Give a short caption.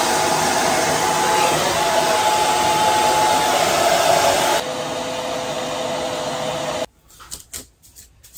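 Hand-held hair dryer blowing, with a faint steady whine over the rush of air.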